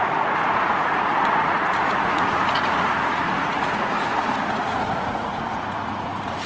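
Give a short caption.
A wood-frame building being torn apart by a demolition machine's bucket, over the steady noise of the machine.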